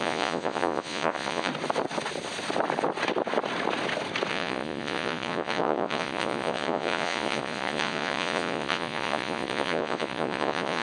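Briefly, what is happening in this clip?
Wind buffeting the microphone of a camera riding on a moving dogsled: a loud, steady rushing with irregular gusty surges.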